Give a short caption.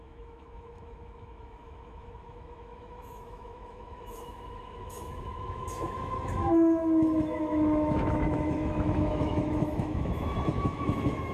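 An Indian Railways EMU local train sounds its horn as it approaches.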